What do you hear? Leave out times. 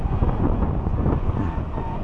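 Wind buffeting the microphone of a paraglider pilot's camera in flight, a loud steady rumble.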